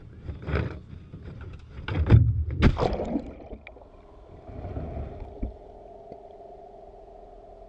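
Loud splashing and knocking as the camera goes into the water, strongest about two and three seconds in. Then the sound turns to a steady underwater hum with two held tones.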